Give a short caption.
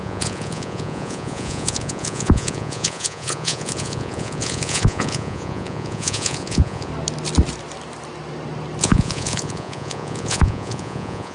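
Vinyl LPs in plastic outer sleeves being flipped through one by one in a plastic crate.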